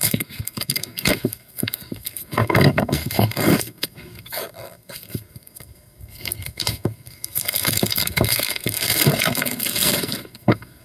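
Plastic shrink-wrap on a clear plastic trading-card box being picked at and scratched, with scattered clicks and knocks. About seven and a half seconds in, the wrap is torn and crinkled off in a dense crackling stretch lasting about two and a half seconds.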